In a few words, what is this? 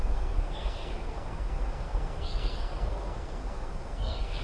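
songbird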